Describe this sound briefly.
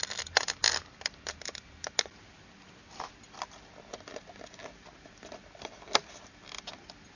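Strawberry jelly mixture being poured into plastic cups in several short pours.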